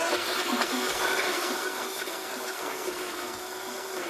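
High-speed countertop blender spinning up and running, puréeing chopped fruit (mangoes, tomatoes, apricots) with buckwheat flour into a crepe batter. The motor whine rises quickly in pitch in the first half second, then holds steady.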